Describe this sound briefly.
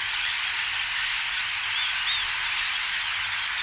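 Many small bird calls overlapping in a steady chatter.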